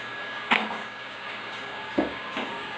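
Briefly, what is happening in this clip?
A steady mechanical hum with a thin constant whine, likely a mixer stirring the foamy blue toilet-cleaner batch. Over it come about nine irregular sharp knocks: a plastic scoop knocking against the plastic mixing tub and the stirrer while the foam is worked.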